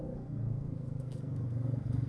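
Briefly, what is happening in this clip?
A motor vehicle passing close by.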